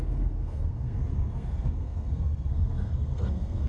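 Steady low rumble of a car driving, heard from inside the cabin: engine and tyre noise.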